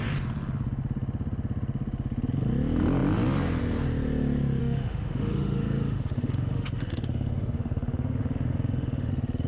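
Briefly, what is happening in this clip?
Dirt bike engine running under a rider on a trail, its pitch rising and falling again and again as the throttle is opened and eased off.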